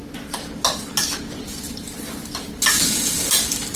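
Serving spoon clicking and scraping against a stainless steel mixing bowl as shrimp are tossed with lemon pepper: a few separate clicks and a short scrape a little past halfway.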